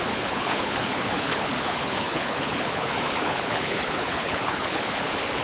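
Steady rush of a mountain creek's flowing water, an even hiss without pause, with a few faint clicks near the end.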